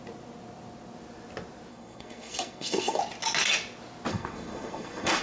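Kitchen utensils knocking and clinking against dishes while dry ingredients are measured out. A burst of clatter comes about two and a half seconds in, followed by two single knocks.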